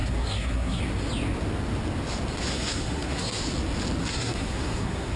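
A bird calling a quick run of about five downward-sliding high notes, evenly spaced, then a few faint snaps in quiet woodland.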